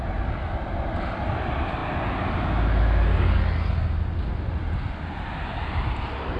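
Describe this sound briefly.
Road traffic passing close by: several vehicles go past one after another, each swelling and fading.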